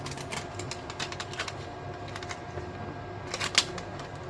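Samsung battery's plastic label sticker crinkling and crackling as it is handled in the fingers: a run of small sharp clicks in the first second and a half, then a louder double crackle a little after three and a half seconds in.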